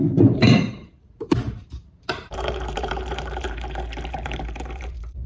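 A few sharp knocks and clatter about half a second in, then tea poured from a ceramic teapot into a china mug: a steady splashing stream for about two and a half seconds.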